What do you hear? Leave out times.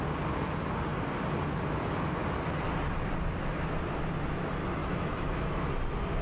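Boeing 737-500's CFM56 jet engines at taxi idle, a steady rushing noise with a low hum underneath, mixed with airport background noise.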